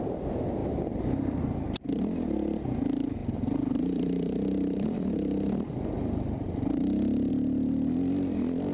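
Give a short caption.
Honda CRF450X dirt bike's single-cylinder four-stroke engine, heard from a helmet-mounted camera, revving up and dropping back again and again as the rider accelerates and shifts on the trail.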